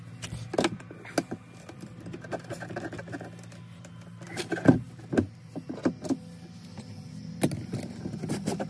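Knocks and clatter of hands working at a plastic hose fitting and drain pipe under a pontoon boat's live well, over a steady low hum.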